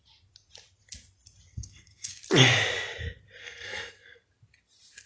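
A short, breathy blow of air about two and a half seconds in, falling in pitch at its start, with a softer one a second later, among faint clicks and rustles.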